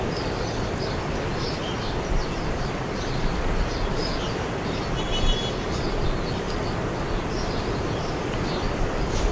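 Outdoor background noise: a steady low rumble with many short, high bird chirps scattered through it.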